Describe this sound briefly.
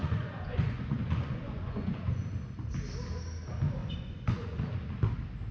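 Volleyballs being hit and bouncing on a wooden gym floor: many sharp slaps and thuds, echoing in a large hall, over the continuous chatter and calls of many players.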